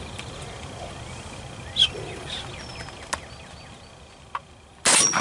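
A single .410 shotgun shot about four and a half seconds in, sudden and loud with a short fading tail: the shot that drops a strutting wild turkey gobbler.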